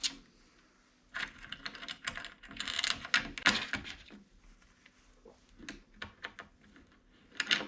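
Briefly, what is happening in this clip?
Wing nuts being spun by hand down M8 bolts and steel brackets shifting against an aluminium track-saw guide rail: spells of rapid small metallic clicks and rattles, with short pauses between them.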